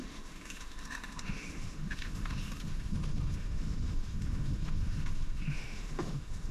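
Water pouring and dripping back into the pot as cooked noodles are lifted out of the boiling water, growing louder about halfway through, with a few light knocks of the utensil.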